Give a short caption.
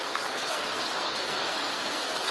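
River water running over rocks: a steady, even rush that does not change.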